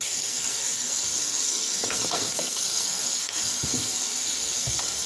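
Chopped onions frying in hot oil in a pan: a steady sizzle that starts abruptly just after the beginning, with a few light clicks.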